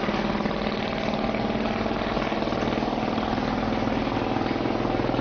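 Vehicle engine running steadily, with an even low hum.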